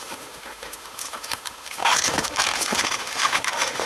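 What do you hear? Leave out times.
Footsteps crunching through snow and dry brush.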